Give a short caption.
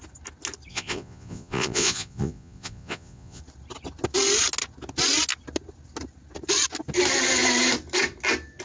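Ridgid 18V cordless driver running in several short bursts as it drives screws through a metal hinge into cedar.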